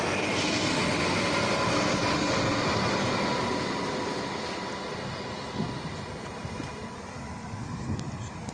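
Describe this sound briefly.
Koleje Dolnośląskie electric multiple unit passing along a station platform.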